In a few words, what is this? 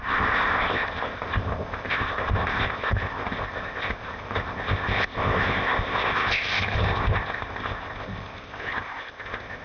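whitewater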